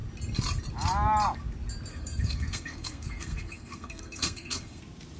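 Cattle in a field: one short, high bleat-like call from a calf about half a second in, with scattered light clicks and a low rumble throughout.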